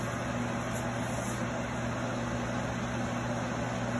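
Kitchen range hood blower running steadily, a constant low hum over an airy rush. The duct joint at the top of the chimney cover is unsealed, so exhaust air is blowing back out there.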